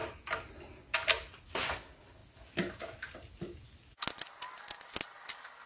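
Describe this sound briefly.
Torque wrench and socket being worked on the flywheel bolts, giving scattered metallic clicks and knocks.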